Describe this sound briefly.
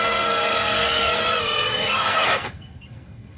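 Small FPV quadcopter's motors and propellers whining steadily as it hovers.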